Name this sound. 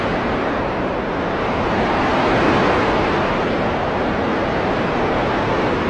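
noise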